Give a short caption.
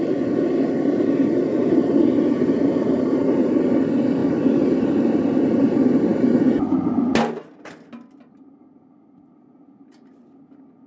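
Diesel burner with an electric blower firing a small metal-melting furnace: a steady, deep rushing noise.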